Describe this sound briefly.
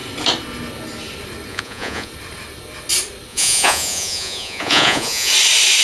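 Clicks and knocks inside a train driver's cab.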